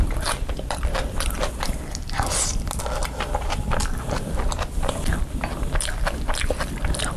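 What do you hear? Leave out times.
Close-miked mouth sounds of eating by hand: wet chewing of rice and curry, with many sharp crunches.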